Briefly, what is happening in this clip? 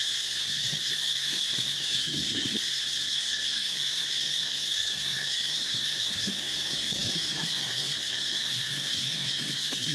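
Steady, high-pitched drone of an insect chorus.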